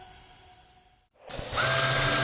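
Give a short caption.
Silence.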